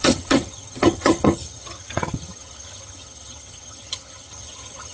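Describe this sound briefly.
Sharp knocks and taps at irregular intervals.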